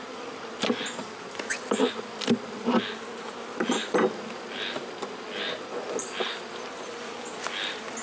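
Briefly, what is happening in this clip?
Honey bees buzzing steadily around an opened hive.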